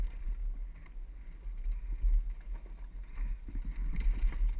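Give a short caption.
Mountain bike riding down a forest trail, heard through a helmet-mounted camera.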